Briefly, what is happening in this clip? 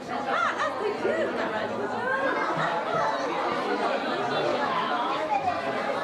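Overlapping chatter of many people talking at once in a large indoor room.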